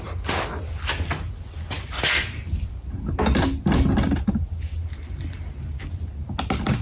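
Light, scattered clicks and knocks of small metal carburetor parts being handled and set down in a plastic drain pan of gasoline, with a quick cluster of clicks near the end.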